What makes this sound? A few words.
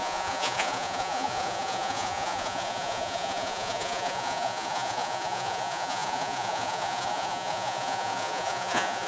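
fan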